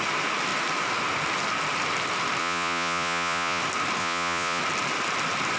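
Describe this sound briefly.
Heavy rain pouring steadily: a dense, even hiss of drops striking pavement and hard surfaces, with runoff streaming off a roof edge.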